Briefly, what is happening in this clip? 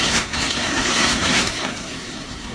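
Plastic wrap crinkling and rustling in irregular crackly bursts as a wrapped light-bulb vanity mirror is handled and lifted.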